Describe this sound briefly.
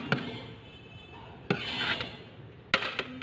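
Metal serving spoon clinking and scraping against a large aluminium cooking pot and a steel plate as rice is dished out, in irregular clanks and scrapes.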